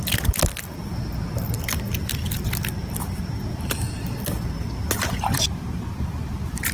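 Handling noise while a small bluegill is unhooked and released: two sharp knocks under a second in, then faint scattered clicks, over a steady low rumble.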